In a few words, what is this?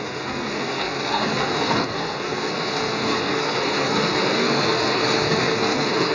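rain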